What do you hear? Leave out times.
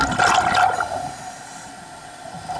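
A diver breathing underwater.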